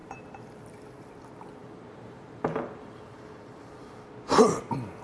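Soju poured from a bottle into a drinking glass, then beer glugging out of a tipped beer bottle into the same glass to make somaek. The loudest glugs come about four and a half seconds in, after a shorter burst about two and a half seconds in.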